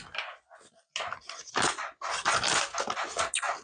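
Big League Chew gum pouch, foil-lined, crinkling in irregular bursts as shredded bubble gum is pulled out of it.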